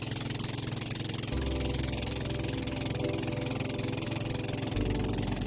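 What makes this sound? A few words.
boat engine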